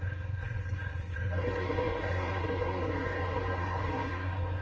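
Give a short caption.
Union Pacific locomotive air horn sounding long blasts for a grade crossing.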